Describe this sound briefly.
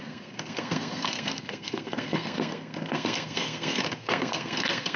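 SATA data cables being unplugged from hard drives and pulled out of a computer case.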